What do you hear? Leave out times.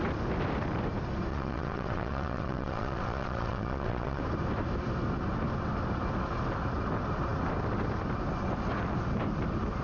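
Steady wind rush on the microphone of a camera moving along with a group of e-bikes, with no breaks.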